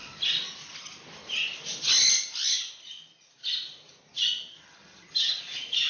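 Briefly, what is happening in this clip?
A flock of caged budgerigars chattering and squawking, a dense stream of short, high, repeated calls, with a few sharp clicks among them.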